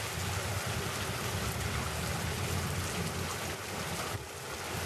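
Heavy rain pouring down onto a flooded street, a dense steady hiss with a low rumble beneath. It cuts off suddenly at the end.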